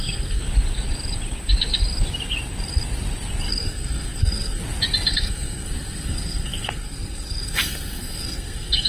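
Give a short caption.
Outdoor ambience by the water: a steady high-pitched insect drone with many short chirping calls scattered through it. Several low rumbles come and go, typical of wind or handling on the microphone.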